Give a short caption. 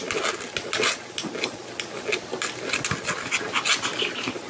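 Small dogs, a Pomeranian and a toy poodle, panting with irregular sharp clicks and taps of their paws and claws on a wooden table top.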